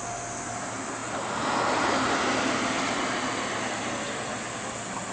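A passing vehicle rises to a broad rushing sound about one and a half seconds in and fades slowly, over a steady hiss and a high steady whine.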